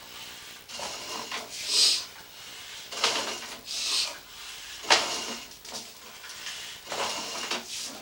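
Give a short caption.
Sewer inspection camera's push cable being pulled back out of the line.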